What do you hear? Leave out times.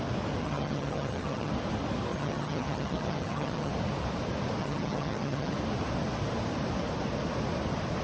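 Small waterfall's white water rushing over rocks: a loud, steady rush of water with no change.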